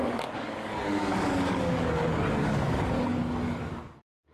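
Lamborghini Aventador SVJ's naturally aspirated V12 accelerating away, with a sharp crack about half a second in. The engine note then falls and fades as the car drives off, and the sound cuts out shortly before the end.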